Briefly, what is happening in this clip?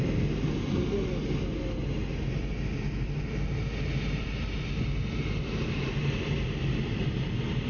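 Steady interior noise of a car driving in the rain: a low engine hum with tyre and road noise underneath.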